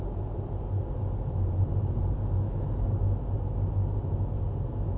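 Steady low drone of a car driving at road speed, engine and tyre noise heard from inside the cabin.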